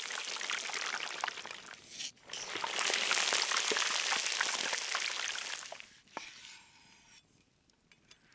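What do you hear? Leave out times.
Cooking sounds.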